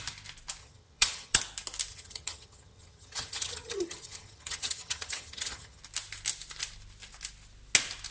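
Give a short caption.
A small paper sachet of baking powder crinkling and rustling as it is handled and opened: a run of irregular crackles and clicks.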